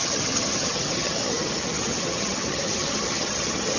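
Sliced red onions, tomato and garlic sizzling steadily in hot oil in a pan.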